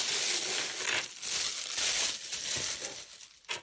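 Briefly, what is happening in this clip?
A plastic bag rustling as a heap of metal costume jewellery is shaken out of it onto a table, the pieces rattling and clinking.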